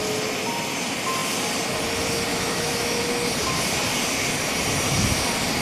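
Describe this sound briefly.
Twin Jakadofsky PRO 6000 model turbine engines of a large-scale Kamov Ka-52 model helicopter running, growing steadily louder as they spool up, with a thin high whine over a dense rushing noise.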